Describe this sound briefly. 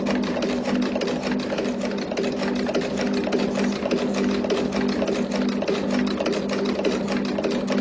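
Box chain making machine running at speed: a rapid, even clatter of its forming tools over a steady low hum.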